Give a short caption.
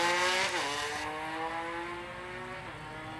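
BMW K1600 inline-six motorcycle launching hard and accelerating away down a drag strip. The engine note climbs through each gear.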